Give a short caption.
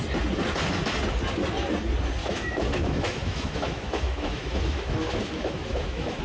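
Railroad train rolling along the track.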